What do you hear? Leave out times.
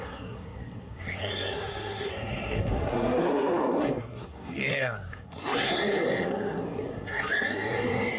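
Redcat Kaiju RC monster truck's brushless electric motor whining up and down in pitch through repeated bursts of throttle as the truck drifts on wet asphalt.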